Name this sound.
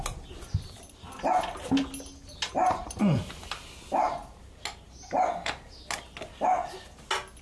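dog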